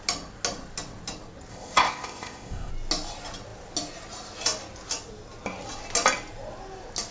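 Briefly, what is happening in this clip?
A wire-mesh spider skimmer clinking and scraping against a metal kadhai as fried banana chips are scooped out of hot oil, in irregular clinks, over a faint sizzle of the oil.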